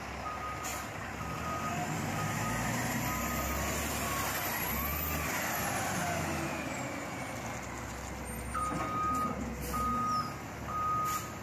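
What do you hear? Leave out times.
Automated side-loader garbage truck reversing.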